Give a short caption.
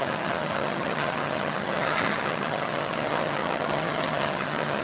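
Mobile crane's engine running steadily under load while it holds a suspended Shinkansen car, with faint high squeaks and a few light clicks.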